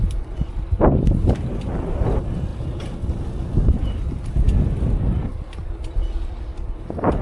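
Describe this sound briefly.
Wind and road noise from riding a bicycle along a roadside, with a steady low hum through a louder stretch.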